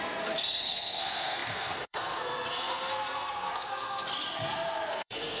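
Basketball game sound in a large, echoing gym: a ball bouncing on the hardwood and high, short squeaks of sneakers on the court, with a voice over it. The sound cuts out for an instant twice, about two seconds in and near the end, where highlight clips are spliced together.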